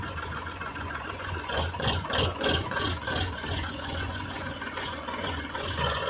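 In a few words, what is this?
tractor engine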